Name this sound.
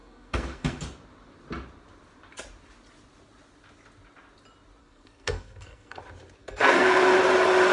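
stick blender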